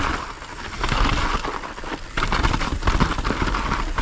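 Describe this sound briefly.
Mountain bike ridden down a snowy singletrack: steady tyre and riding noise with frequent knocks and rattles as the bike goes over bumps.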